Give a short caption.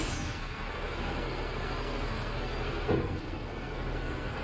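Automated side-loader garbage truck running.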